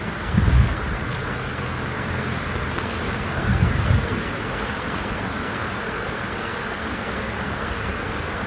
Soundscapes > Urban
Heavy Rain near a Main Road
sudden rain recorded on a grocery parking lot near a main road
Rain, Storm, Weather, Wind